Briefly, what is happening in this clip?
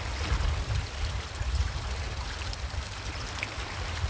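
Sea washing against shore rocks, a steady rushing wash, with wind buffeting the microphone in an irregular low rumble.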